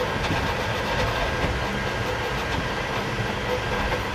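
Elegoo Centauri Carbon 3D printer running a print: a steady mechanical whir and rattle with a faint high whine.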